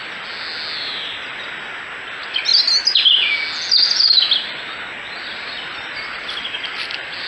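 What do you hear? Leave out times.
Woodland songbirds singing, many short chirping phrases overlapping, over a steady hiss.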